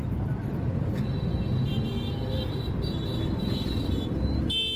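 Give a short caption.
Street traffic with engines running and vehicle horns tooting.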